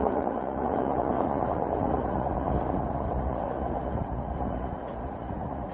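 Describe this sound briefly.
Hi-rail pickup truck running along the railroad track on its steel guide wheels.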